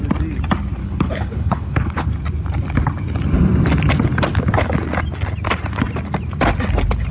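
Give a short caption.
A basketball dribbled on an asphalt court: repeated sharp, irregular thuds of the ball hitting the ground, mixed with sneaker steps.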